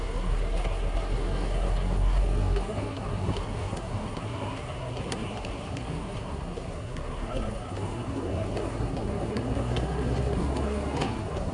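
Car's turn-signal indicator ticking at an even pace, about two ticks a second, over the engine and tyre rumble in the cabin; the ticking stops about nine and a half seconds in.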